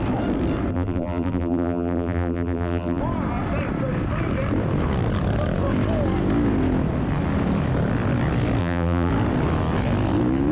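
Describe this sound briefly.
Onboard sound of a Honda 450cc single-cylinder four-stroke motocross bike engine at race pace. Its pitch swings up and down again and again as the throttle opens and closes through jumps and ruts.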